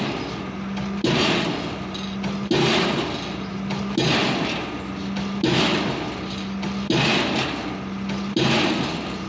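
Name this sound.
pile hammer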